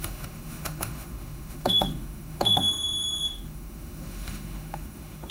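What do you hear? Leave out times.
Keypad beeps from a DDCS V1.1 CNC controller as its buttons are pressed.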